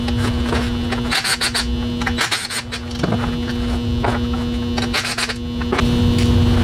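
Cordless impact driver spinning out the already-loosened shift-mechanism bolts of a Yanmar KM2-A marine transmission in three short bursts, at about one, two and five seconds in, over a steady electrical hum.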